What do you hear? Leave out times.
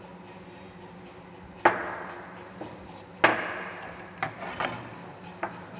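Sharp knocks and clatters of wooden blocks and a try square being set down, turned and shifted on a workbench while marking out, about eight in all.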